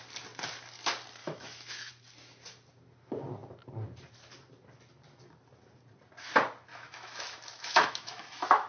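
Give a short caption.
Plastic shrink wrap and foil card-pack wrappers being torn open and crinkled by hand, in irregular bursts of crackling.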